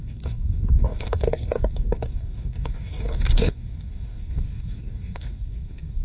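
Tall grass brushing and scraping against a low camera moving through a field, with wind rumbling on the microphone. Irregular rustles and knocks, with the loudest scrape just before three and a half seconds in.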